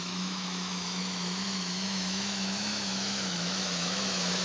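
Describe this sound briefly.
Turbocharged diesel Hot Farm class pulling tractor at full throttle under load, its pitch held nearly steady with small steps.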